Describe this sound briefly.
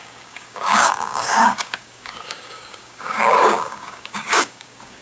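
Zipper on a vinyl motorcycle tank-bag phone pouch being pulled closed in about four short strokes, with pauses between them.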